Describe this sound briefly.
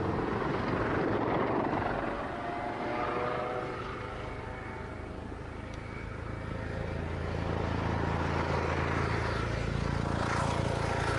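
Kawasaki OH-1 helicopter in flight: the main rotor beats low under the whine of its twin turboshaft engines.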